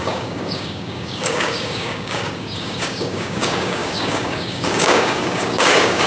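Paper towel roll being handled: soft paper rustling as the loose end is picked free, then two louder rustles about four and a half and five and a half seconds in as a length of towel is pulled off the roll.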